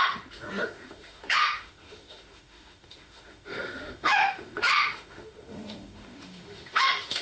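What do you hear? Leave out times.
Cockapoo puppies barking while playing together: about seven sharp, short barks at uneven intervals.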